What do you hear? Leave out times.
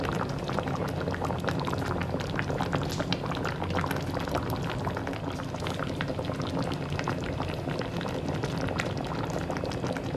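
Thick peanut kare-kare sauce, thickened with rice flour, simmering in a wide aluminium wok, a steady dense crackle of bubbles popping. This is the final boil of a few minutes to let the flavours blend before serving.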